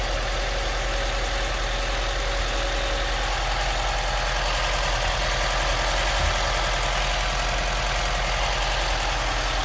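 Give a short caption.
VW T25 camper van's water-cooled flat-four engine idling steadily while it warms up, running after sitting unused for 20 years.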